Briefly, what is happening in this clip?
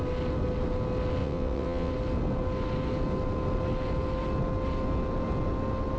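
Bored-up Kawasaki ZX-25R inline-four engine at high revs under hard acceleration.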